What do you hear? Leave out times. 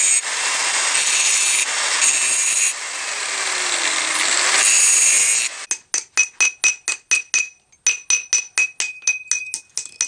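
DCA angle grinder cutting and grinding steel, a continuous loud grinding with a motor whine that wavers and dips as the disc bites.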